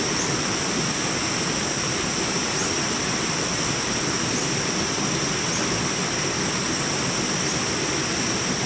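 Small jungle rapids rushing steadily, under a continuous high-pitched drone of insects with faint short chirps every second or two.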